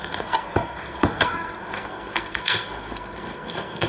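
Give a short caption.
Bubble wrap and plastic packaging on a cardboard tripod box being cut with scissors and pulled away by hand.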